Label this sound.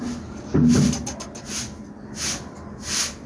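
kitten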